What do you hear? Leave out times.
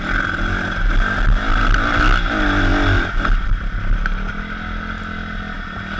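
Pit bike engine running and revving up and down as it is ridden over rough ground, with the bike rattling over bumps and wind buffeting the helmet-mounted microphone.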